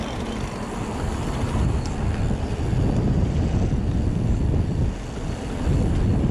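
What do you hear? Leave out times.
Wind buffeting the action-camera microphone, with tyre rumble from a mountain bike rolling along an asphalt lane.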